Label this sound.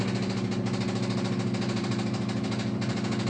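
car engine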